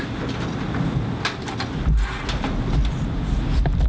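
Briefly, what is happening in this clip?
Handling noise from a handheld microphone being passed over and gripped.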